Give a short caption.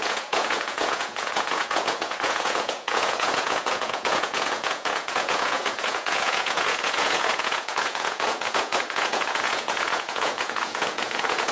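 A long string of firecrackers going off in rapid, unbroken crackling pops.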